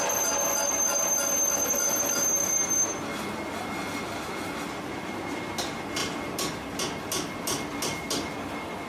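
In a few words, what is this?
chop saw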